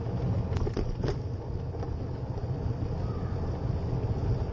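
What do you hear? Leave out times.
Steady low rumble of wind buffeting and road vibration on a bicycle-mounted action camera's microphone while riding over city pavement, with a few sharp clicks and knocks scattered through it.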